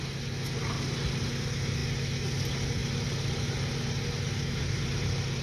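An engine idling steadily: a low, even running sound that does not change.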